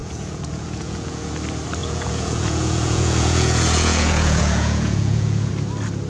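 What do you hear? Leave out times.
Motor vehicle engine running in the background as a steady low rumble.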